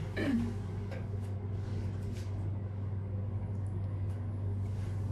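Passenger elevator car travelling between floors, a steady low hum from the drive with a few faint ticks. A brief sound falling in pitch about half a second in, as the doors finish closing, is the loudest thing.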